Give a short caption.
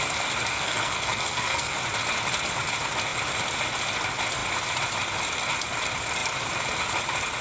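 Heavy rain falling steadily: a dense, even patter of drops on wet pavement and foliage.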